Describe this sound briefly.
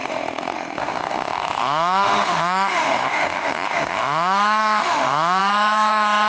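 Chinese-made copy of a STIHL 070 two-stroke chainsaw ripping a plank lengthwise.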